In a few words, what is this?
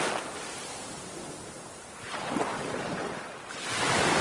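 ocean waves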